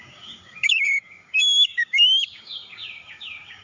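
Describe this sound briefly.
Oriental magpie-robin singing continuously: a fast, varied run of whistled and chattering phrases, broken several times by loud, rapid rattling bursts.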